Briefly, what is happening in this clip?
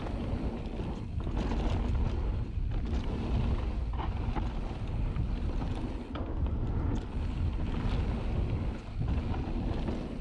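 Wind rushing over the camera microphone as a mountain bike descends a trail, with tyre noise and knocks and rattles of the bike over bumps.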